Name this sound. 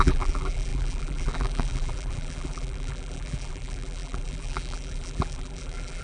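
rustling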